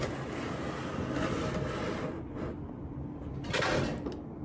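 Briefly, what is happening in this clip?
Cardboard wine-glass box being opened by hand: flaps and inserts rubbing and scraping against each other.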